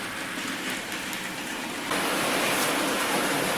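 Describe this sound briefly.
Hornby 00-gauge model trains running round the layout.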